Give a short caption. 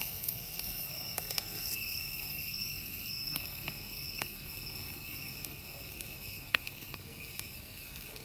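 Insects trilling steadily in a high, even tone.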